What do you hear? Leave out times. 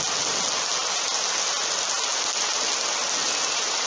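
Steady rain falling.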